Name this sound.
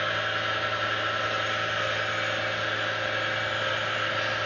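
RC wheel loader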